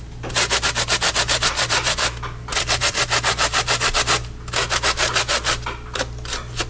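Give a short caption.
Key lime rubbed against a stainless steel box cheese grater to zest it.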